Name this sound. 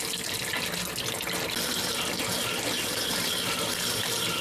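water tap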